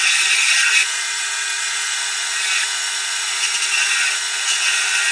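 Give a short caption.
Wood lathe running with a pen blank on the mandrel: a steady hum under a hiss that swells and eases irregularly.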